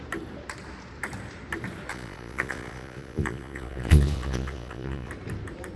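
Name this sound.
table tennis ball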